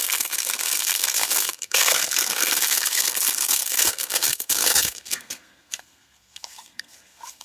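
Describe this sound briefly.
Clear plastic wrapping crinkling as it is unwrapped and pulled off a cylindrical washi tape traveler case.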